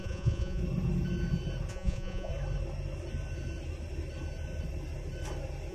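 Steady low engine rumble of an airport apron shuttle bus, heard from inside the cabin while it drives. A faint short high beep repeats about once a second, with an occasional click.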